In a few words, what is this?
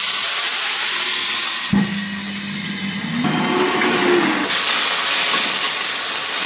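sizzling meat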